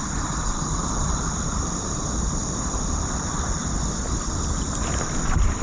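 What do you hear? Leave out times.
Steady riverside ambience: an even, high insect drone over a low rumble.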